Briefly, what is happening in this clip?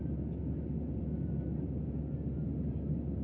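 Airbus A320 cabin noise in flight: a steady low rumble of the engines and rushing air, heard from inside the cabin.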